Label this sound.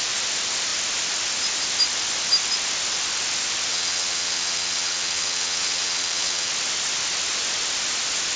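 function generator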